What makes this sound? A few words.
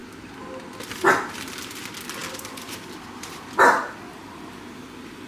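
sizzle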